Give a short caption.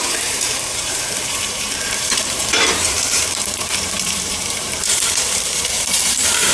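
Pork neck steaks, bacon and peppers sizzling over charcoal on a grill grate: a steady hiss with crackle. A few sharp clicks of metal tongs against the grate.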